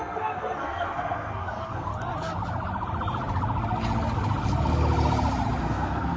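A vehicle siren sounding steadily in a fast, even pulse, with a crowd's voices over it.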